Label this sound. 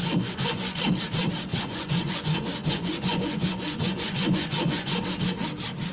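hand saw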